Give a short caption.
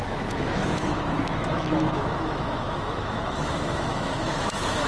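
Steady rumble of motor vehicle engines and road noise.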